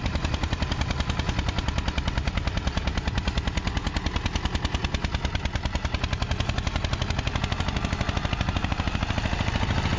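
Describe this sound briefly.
Mahindra Airflow tractor's diesel engine running under load as it pulls a nine-tine cultivator through the soil, with a rapid, even exhaust beat.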